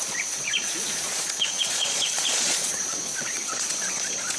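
Tropical forest ambience: a steady high-pitched drone with birds chirping in short quick notes, including a run of about five notes about one and a half seconds in. A single sharp click comes near the end.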